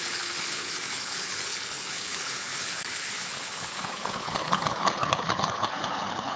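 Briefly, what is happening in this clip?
Märklin H0 model trains running on stamped-steel M-track, a steady whirring rolling noise.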